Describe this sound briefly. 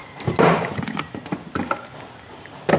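Scattered knocks and clicks of tools, wires and parts being handled on a workbench.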